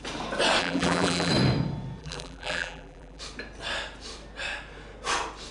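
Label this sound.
barbell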